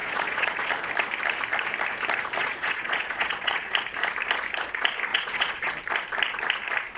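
Audience applauding: steady, dense clapping from many hands that cuts off suddenly near the end.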